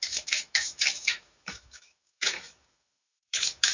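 Tarot deck being shuffled hand to hand: a run of soft card clicks and slaps, about five a second, that stops for about a second past the middle and then starts again.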